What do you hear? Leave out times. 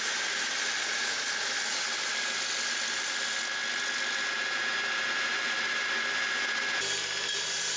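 A power tool running steadily.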